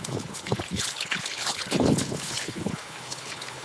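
Water sloshing and splashing in a plastic basin as white clothes are worked by hand in rinse water to get the soap out, with a louder slosh about two seconds in.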